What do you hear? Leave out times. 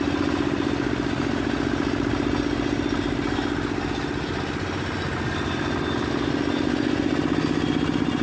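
Single-cylinder radiator-cooled diesel engine of a two-wheel hand tractor running under way with a rapid, even thump.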